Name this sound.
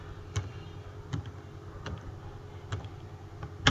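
computer click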